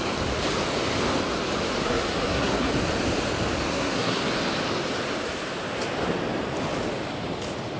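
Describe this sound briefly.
Black Sea surf breaking on a pebble beach in choppy, storm-stirred water.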